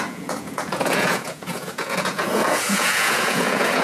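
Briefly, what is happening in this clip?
Cardboard box and plastic packaging being handled and opened: rustling with many scattered clicks and taps.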